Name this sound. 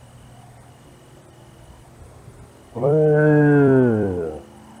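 human voice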